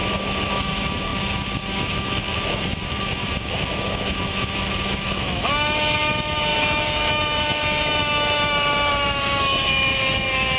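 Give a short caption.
Bixler RC plane's electric motor and pusher propeller whining, heard from the onboard camera over steady wind rush.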